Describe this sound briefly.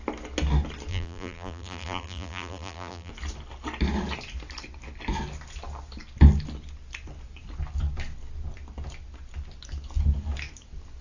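Close-miked chewing of creamy penne pasta with shrimp and broccoli.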